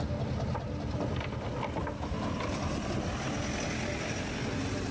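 Motor vehicle engine running close by, a steady low rumble with a faint hum.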